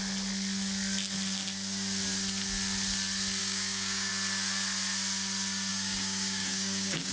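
Brush cutter running at a steady high speed as it swings through long grass, a constant motor hum with a bright hissing whir from the cutting head, and a couple of brief ticks near the end.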